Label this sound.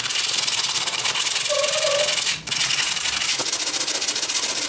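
sandpaper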